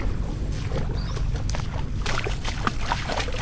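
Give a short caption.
Water sloshing and splashing in many short, irregular strokes over a steady low rumble.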